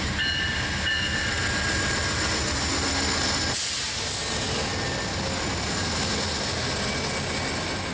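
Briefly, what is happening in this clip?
Amtrak diesel-hauled passenger train passing close by at speed.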